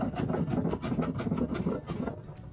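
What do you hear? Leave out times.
Spokeshave blade shaving the edge of a varnished wooden stool top in quick, repeated scraping strokes, rounding over the sharp corner.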